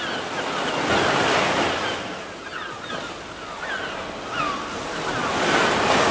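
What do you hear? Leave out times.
Ocean surf.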